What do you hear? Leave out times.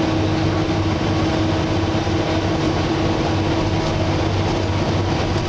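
Volvo B7TL double-decker bus's engine cooling fan whining loudly (the 'hoover' sound) over the engine and road noise while the bus is moving.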